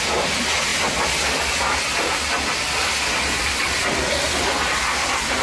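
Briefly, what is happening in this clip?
High-pressure washer jet spraying water onto a truck cab's panels and windows, a steady hiss of water spray.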